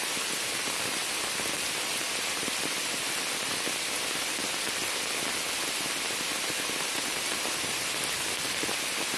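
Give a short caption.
Steady rain falling on a sheet of standing water and the leaves of a shrub, an even, continuous patter.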